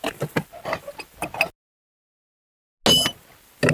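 Light clicks and knocks of metal parts and the rubber drive belt being handled while the variator belt comes off a Honda Dio scooter's front pulley. The sound cuts out completely for about a second, then a sharp ringing metallic clink, the loudest sound, is followed by a few more clicks near the end.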